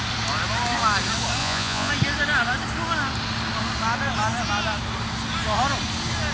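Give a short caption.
Distant shouts and calls of players across a soccer field, over a steady low hum.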